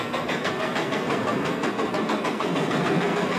Ave, New York, NY, USA - Loud construction site on 5th Ave
Loud construction site on 5th Avenue.